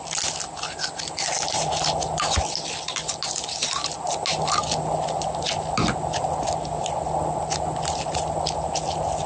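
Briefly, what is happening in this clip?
Hands squeezing, squishing and pulling glossy and glitter slime: irregular sticky crackles, pops and clicks, coming in dense clusters several times.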